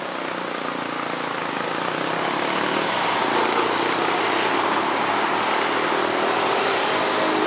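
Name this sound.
traffic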